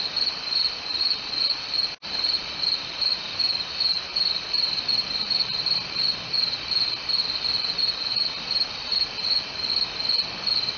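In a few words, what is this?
cricket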